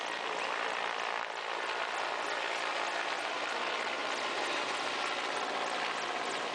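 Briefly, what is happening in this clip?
Low-flying Mil Mi-17 military helicopter passing overhead, its turbine and rotor noise loud and steady.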